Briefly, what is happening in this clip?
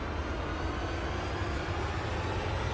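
A loud, steady rumbling noise with a heavy low end, starting abruptly and holding level throughout.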